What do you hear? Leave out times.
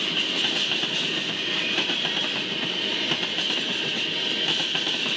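Freight cars, mostly tank cars, rolling past on the rails: a steady rumble of steel wheels with scattered sharp clicks from the wheels crossing rail joints. A steady high-pitched hiss runs through it.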